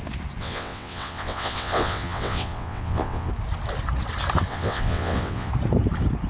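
English springer spaniel wading and splashing through ditch water, an uneven run of sloshes and spatters as its legs churn the water.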